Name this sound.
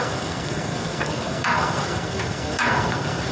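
ladle and pot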